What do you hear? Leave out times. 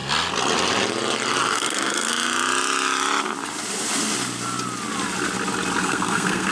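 Jeep engines revving in repeated rising surges under load during a tow-strap recovery, with mud tyres spinning and throwing mud in deep clay.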